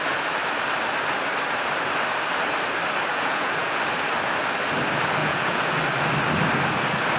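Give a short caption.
Rain falling in a summer thunderstorm.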